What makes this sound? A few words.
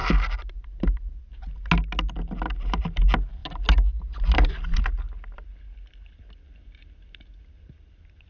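scuba bubbles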